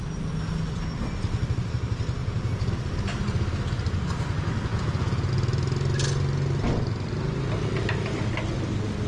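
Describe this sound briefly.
Motor vehicle engine idling steadily, a low even hum, with a few sharp clicks along the way.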